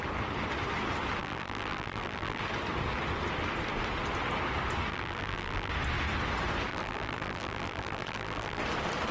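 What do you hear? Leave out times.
Rain beating on a roof.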